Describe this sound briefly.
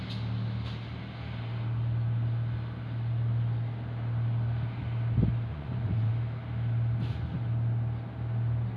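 Diesel multiple-unit trains standing at the station with their engines idling.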